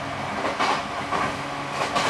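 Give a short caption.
JR East E235 series electric train, heard from inside its motor car, running at speed between stations.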